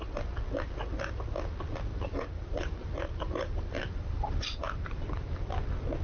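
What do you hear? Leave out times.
Close-miked chewing of uncooked basmati rice: a rapid, continuous run of dry, sharp crunches and cracks as the hard grains break between the teeth.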